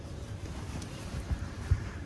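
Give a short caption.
A first-class train seat being handled as it is reclined: a few light knocks.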